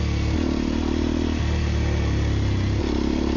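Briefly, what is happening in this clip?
Kawasaki KLX230SM's single-cylinder four-stroke engine running through a Delta Barrel4-S slip-on exhaust under riding load, its pitch rising and dropping over and over as the throttle is opened and closed and the gears change. Steady wind rush on the action camera's built-in microphone runs under it.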